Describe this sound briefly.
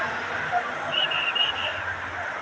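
Street traffic: a pickup truck drives past close by.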